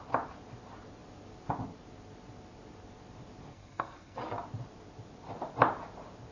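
Kitchen knife cutting a lemon on a wooden cutting board: a few scattered knocks of the blade against the board, irregularly spaced, the loudest about five and a half seconds in.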